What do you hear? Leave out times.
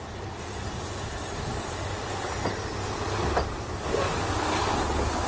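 Diesel railcar rolling slowly past, its engine thrumming under the body, with occasional sharp clicks from the wheels over rail joints.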